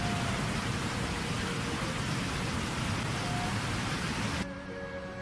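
Niagara's American Falls: a loud, steady rush of rapids pouring over the brink. About four and a half seconds in it cuts off suddenly, leaving a quieter, more distant rush of falling water.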